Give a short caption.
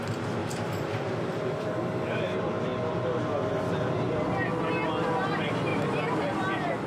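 Steady drone of ship's machinery with several held tones, while a crewed boat is lowered over the side on crane slings.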